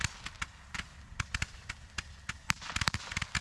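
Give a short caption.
A 268-shot barrage candle firing.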